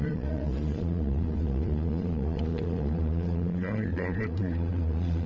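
Steady low engine and road rumble of a vehicle on the move, with a voice speaking briefly about three and a half seconds in.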